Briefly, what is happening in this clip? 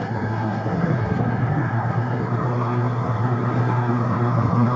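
Steady low hum of a running engine.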